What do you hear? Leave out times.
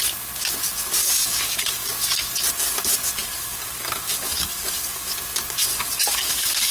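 A paper strip being folded and creased by hand: faint, scattered rustles and crisp little clicks as fingers handle the paper and press along the folds.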